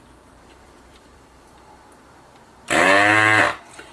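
SC7000 electric desoldering gun's vacuum pump buzzing loudly in one burst of just under a second, about three seconds in, rising briefly in pitch as it starts, as it sucks molten solder off a capacitor joint.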